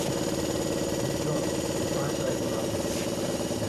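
Small compressor nebulizer switched on and running, a steady buzzing motor hum that starts suddenly, delivering medication through the child's breathing mask.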